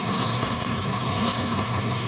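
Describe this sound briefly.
Steady high-pitched chorus of insects, with a few sharp clicks.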